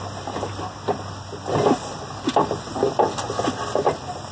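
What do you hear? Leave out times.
Irregular clicks, knocks and clatter of tools and parts being handled during hands-on work on the truck.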